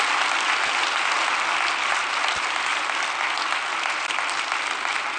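Audience applauding, dense at first and thinning toward the end into separate claps.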